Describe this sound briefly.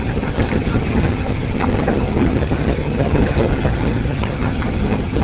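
Mountain bike riding down a dirt trail: a steady rumble of wind and tyres, with the bike rattling in many quick ticks throughout.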